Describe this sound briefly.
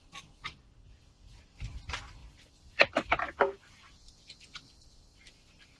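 Scattered small clicks and clinks of steel screws and a cordless drill being handled as a screw is fitted onto the driver bit.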